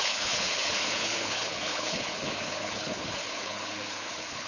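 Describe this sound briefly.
Toyota Land Cruiser BJ40's diesel engine running under load as it ploughs through mud and water, with the spray and churning of the tyres.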